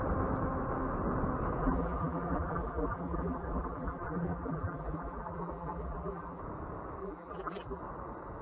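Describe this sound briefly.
Wind rushing over the microphone of a bicycle moving along an asphalt path, mixed with tyre noise.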